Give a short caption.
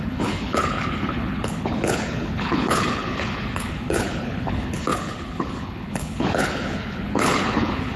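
Pickleball dink rally: paddles tapping a plastic pickleball back and forth.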